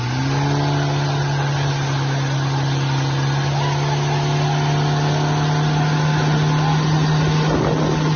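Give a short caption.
Motorboat engine running steadily.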